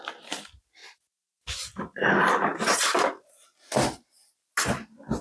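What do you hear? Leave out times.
Cardboard box and foam packaging of an RC plane being opened and handled: a run of separate thunks, scrapes and rustles with short silences between.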